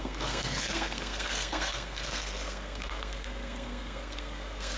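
Soft handling sounds of hands twisting strips of puff pastry on baking paper: faint rustles, mostly in the first half, and a few light taps.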